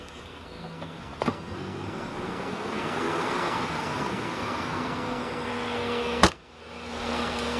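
An Audi's trunk lid slammed shut about two-thirds of the way in: one sharp, loud bang. Before it come a few light clicks, and under it all a steady vehicle hum.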